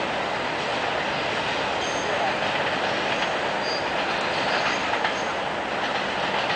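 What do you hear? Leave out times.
Autorack freight cars rolling over the track: a steady rumble of steel wheels on rail, with faint brief high wheel squeals now and then.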